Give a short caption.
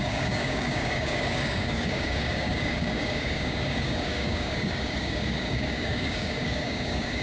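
London Underground S-stock train running into the platform and braking to a stop: a steady rumble with a high whine.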